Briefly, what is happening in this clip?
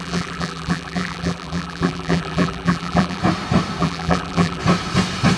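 Steam locomotive hauling a train.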